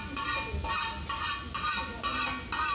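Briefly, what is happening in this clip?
A steel ladle stirs and scrapes sliced mushrooms around a hot steel frying pan, with sizzling.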